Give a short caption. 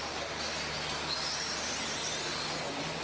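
Radio-controlled stock trucks racing on an indoor dirt track. There is a steady din of high motor whine that rises and falls, and tyre noise, over a low steady hum.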